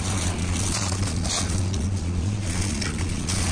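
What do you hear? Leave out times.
Clear plastic packets of dry food (buckwheat, pasta shells, rice, red lentils) crinkling as they are handled in a shopping cart.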